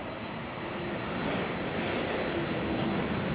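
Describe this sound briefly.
Jet engines of a Boeing 777 airliner rolling out on the runway just after landing.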